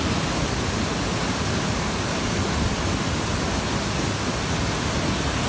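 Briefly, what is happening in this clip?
Waterfall.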